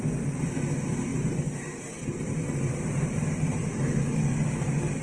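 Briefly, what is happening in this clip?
Shotcrete being sprayed from a hose nozzle: a steady hiss over the low drone of the pumping machinery.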